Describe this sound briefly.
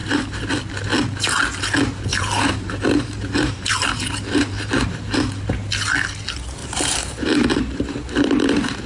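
Hard crushed ice being chewed close to a clip-on microphone.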